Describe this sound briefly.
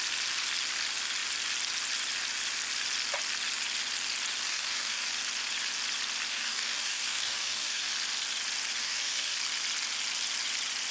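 Steady sizzling of an ajillo cooking in a cast-iron skillet over charcoal.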